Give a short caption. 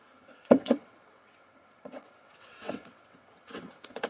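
Small handling sounds of crimping pliers and plastic-insulated crimp connectors being worked onto wires by hand: scattered clicks and knocks.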